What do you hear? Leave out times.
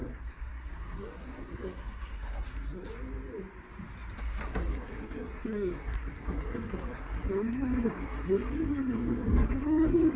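Racing pigeons cooing.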